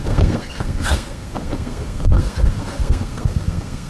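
Plastic door trim panel being pressed and tapped down onto the car door by hand: light scraping and rustling of plastic with scattered small knocks, the loudest a low knock a little past two seconds in.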